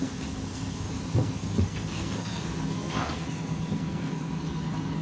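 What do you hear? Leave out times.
Inside the cabin of a LiAZ 5292.67 city bus with a YaMZ-53624 engine and a ZF automatic gearbox: a steady engine hum and road noise while the bus drives along.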